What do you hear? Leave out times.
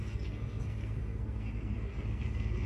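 Diesel engine of a 5-ton dump truck running steadily while its hydraulic hoist raises the tipper bed to dump a load of soil.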